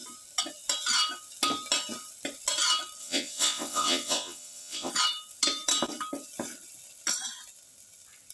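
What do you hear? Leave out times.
A metal slotted spoon scraping and clinking rapidly against a steel pan as sliced onions are stirred while frying in oil, with a sizzle underneath.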